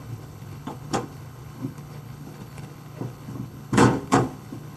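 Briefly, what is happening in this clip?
Scattered sharp metallic clicks and ticks as a screwdriver turns a screw into the sound card's bracket at the expansion slots of a desktop PC case. The clicks are irregular, about nine in all.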